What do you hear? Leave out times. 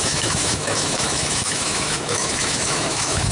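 A metal spoon stirring a thick spiced curd masala in a steel bowl, with many quick clicks and scrapes of the spoon against the bowl.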